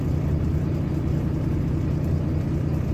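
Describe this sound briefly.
Cummins ISBe 270B six-cylinder diesel engine of a NEFAZ 5299 city bus running steadily at low revs, heard from inside the passenger cabin as an even low hum.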